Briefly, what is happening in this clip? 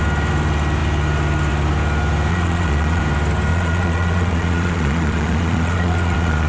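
Ursus tractor's diesel engine running steadily while working a field, its note wavering briefly a few times.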